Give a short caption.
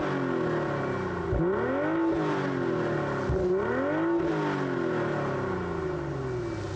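BMW M340i's B58 3.0-litre turbocharged inline-six, breathing through a Fi Exhaust valvetronic cat-back, revved repeatedly while standing still: about eleven quick blips, each rising and falling back.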